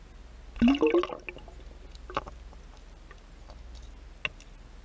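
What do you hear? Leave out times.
Heard underwater.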